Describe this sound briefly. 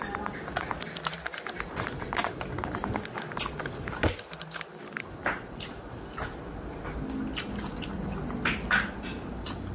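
Close-up chewing of a mouthful of food, with many short crisp crunches and crackles.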